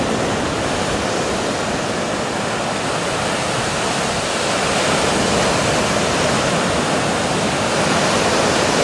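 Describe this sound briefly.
Caribbean Sea surf breaking on a rocky shore.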